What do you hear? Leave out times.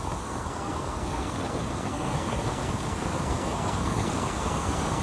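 Steady rush of airflow noise from the airstream past a glider's cockpit, picked up on a phone's microphone held at the canopy.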